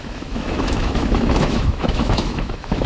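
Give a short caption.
Mountain bike ridden down a wet dirt trail.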